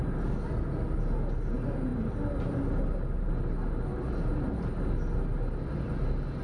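Steady low rumble of a car ferry under way, its engines running.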